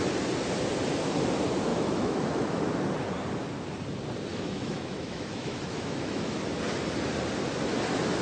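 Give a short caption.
Ocean surf.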